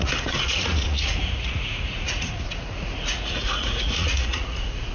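Light clicks and rustling of a small cardboard sweet box being handled as pieces of sweet are picked out and set in a bowl, with a sharper click near the end.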